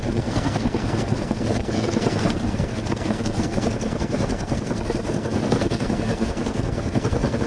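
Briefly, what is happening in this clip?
Search-and-rescue helicopter hovering directly overhead during a hoist operation, its main rotor and turbine running with a steady, even rotor beat.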